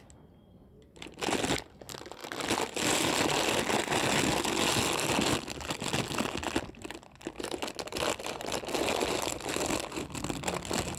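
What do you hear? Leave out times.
Silver foil packet crinkling and rustling as it is handled and opened, in irregular bursts.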